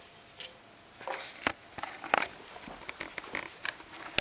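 Dog mouthing and chewing a coffee cup and its plastic lid: a run of crackly scrapes and sharp clicks that starts about half a second in, the sharpest about halfway through and near the end.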